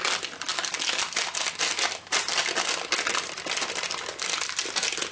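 Crinkly plastic raisin packet being squeezed and kneaded in the hands, crackling continuously as the raisins stick and won't come out, with a brief lull about two seconds in.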